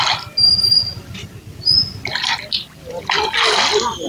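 Hooked fish splashing and thrashing at the surface of a pond, in three short bursts: one at the start, one about halfway through, and a longer one near the end.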